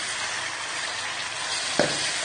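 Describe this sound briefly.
Pieces of sheep fat frying in hot oil in a metal karahi, the fat beginning to melt.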